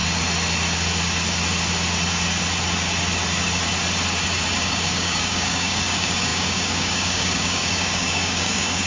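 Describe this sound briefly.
GE CF34-10E turbofan on an Embraer 195 starting up.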